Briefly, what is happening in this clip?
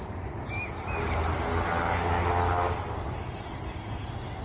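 Woodland ambience: a steady high insect hum and a few short bird chirps over a low steady rumble.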